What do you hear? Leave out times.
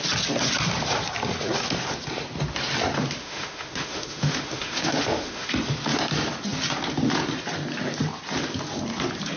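Puppies play-fighting in and around a cardboard box: cardboard crackling and scraping as they tear at and tumble through it, paws scrabbling, with small puppy growls.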